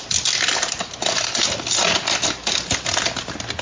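Baseball card pack wrapper crinkling and tearing as it is opened, a run of irregular crackles.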